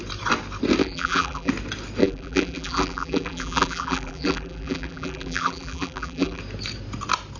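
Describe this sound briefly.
A person chewing hard ice close to the microphone.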